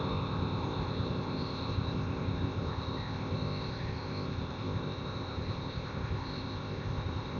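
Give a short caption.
Grasshoppers stridulating: a thin, high chirring made of regular short pulses.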